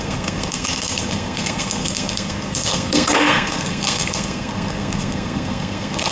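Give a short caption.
Foil trading-card pack being cut open with scissors and crinkled as the cards are worked out of the wrapper, in short scattered rustles.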